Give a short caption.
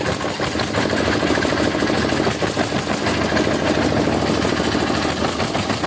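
A small 4 hp diesel engine running with a rapid knocking beat while it drives a 22 hp Eicher diesel engine round through a V-belt, cranking the bigger engine to get it started.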